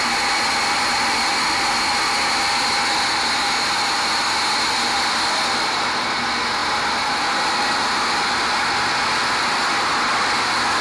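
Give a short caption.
A large sawmill band saw running steadily: a loud, even machine noise with a constant high whine.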